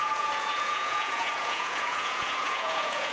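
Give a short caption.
An audience applauding, starting suddenly and holding steady, with long cheering calls over the clapping.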